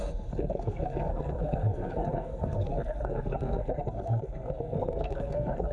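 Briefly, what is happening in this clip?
Scuba diver breathing through a regulator underwater.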